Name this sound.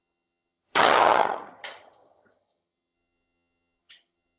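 pistol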